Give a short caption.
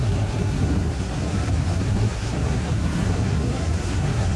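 Ocean surf washing onto the beach, a steady rushing noise, with wind buffeting the microphone in a low rumble.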